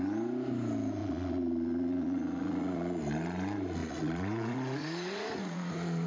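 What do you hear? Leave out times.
Off-road buggy's engine revved hard over and over as it climbs a steep dirt gully.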